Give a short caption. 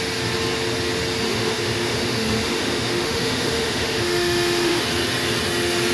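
A steady mechanical hum from a small motor or fan running, with two steady tones over it.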